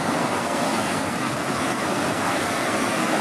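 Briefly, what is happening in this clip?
Steady rushing of the flood-swollen Takahashi River, churning with white water after heavy rain.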